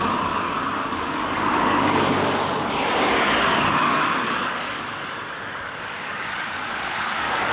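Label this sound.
car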